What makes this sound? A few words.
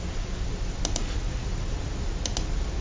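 computer mouse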